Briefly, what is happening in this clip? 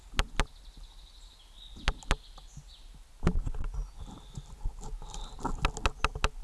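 Handling noise from a camera being adjusted on its tripod: a run of sharp clicks and knocks.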